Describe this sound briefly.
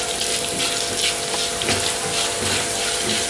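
Whole coriander seeds, cumin and black peppercorns sizzling in a little hot oil, with a steady hiss and many small crackles as the spices roast for a masala. A spatula stirs them in the pan.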